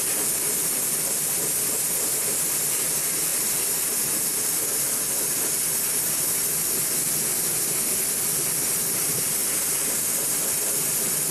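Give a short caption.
Dry ice blaster nozzle spraying a steady hiss of compressed air and dry ice pellets into a car's front wheel well and suspension, without a break.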